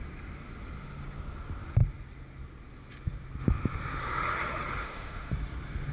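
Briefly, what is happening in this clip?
Handling noise from a hand-held action camera at a concrete bridge railing.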